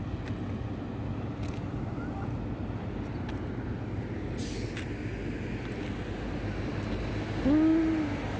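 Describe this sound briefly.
Steady road and engine noise heard inside the cabin of a moving car, with a constant low hum.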